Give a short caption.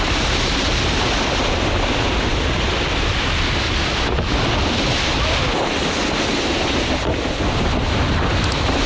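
Steady rush of wind over the microphone mixed with the hiss of water spray from a wakeboard carving behind a cable tow, with a few light knocks now and then.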